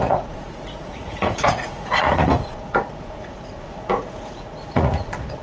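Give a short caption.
Wooden leg pieces and a metal sliding bevel being handled and set down on a wooden workbench while a cut line is marked: about a dozen light knocks and clacks.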